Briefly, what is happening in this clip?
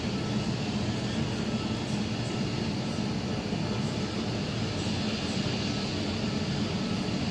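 Power plant machinery running with a steady low rumble and a few faint steady tones above it.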